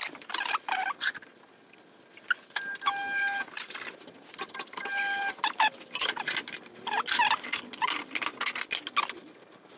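Aluminium sheet and steel blocks being handled and set into a Magnabend sheet-metal folder: a run of light metallic clinks, taps and knocks, with two short bursts of rapid, buzzy ticking in the first half.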